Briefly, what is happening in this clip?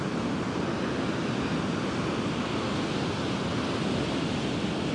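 Atlantic surf breaking and washing up a sandy beach: a steady rush of waves, with wind on the microphone.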